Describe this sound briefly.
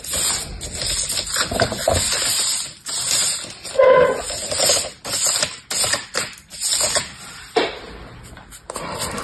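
Kinetic sand being crumbled, pressed and rubbed by hands: a run of soft, crumbly crackles and scratchy scrapes.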